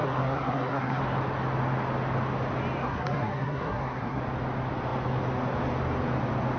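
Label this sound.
traffic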